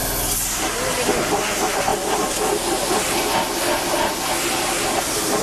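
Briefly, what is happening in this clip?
Pressure washer jet blasting water into a rusty Chrysler 440 cast-iron engine block.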